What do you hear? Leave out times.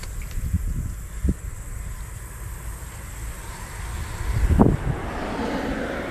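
Wind rumbling on the chest-mounted camera's microphone.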